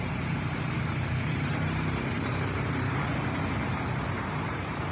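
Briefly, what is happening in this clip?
Steady engine hum of a motor vehicle.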